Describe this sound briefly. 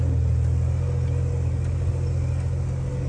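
1944 Willys Jeep's four-cylinder flathead engine running steadily as the Jeep drives along a dirt trail, a constant low rumble with a faint steady whine over it.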